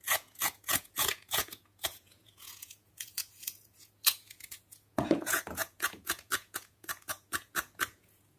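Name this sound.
knife scraping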